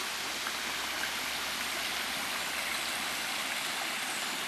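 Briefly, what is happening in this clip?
Water of a small woodland stream and waterfall rushing steadily.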